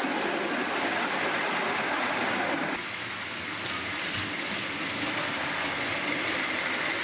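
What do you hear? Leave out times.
Ride-on miniature steam railway train running on its track, wheels rolling and clattering on the rails, heard from a passenger car.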